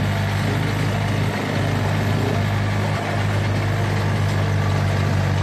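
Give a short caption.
Small tandem road roller's engine running steadily as the roller is driven.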